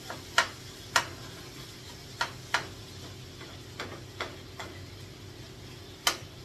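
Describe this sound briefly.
A utensil knocking and scraping against a pot at irregular intervals as ground turkey is stirred and broken up, over a low steady sizzle.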